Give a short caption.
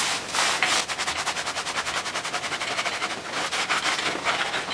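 Small foam paint roller rolling a coat of finish onto a wooden tabletop: faint rubbing with a quick, even run of ticks, plus a few light clicks.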